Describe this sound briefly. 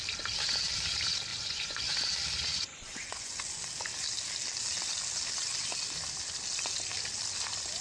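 Whole singhi (stinging catfish) frying in hot oil in a metal wok, sizzling steadily with scattered pops and the scrape of a wooden spatula moving the fish.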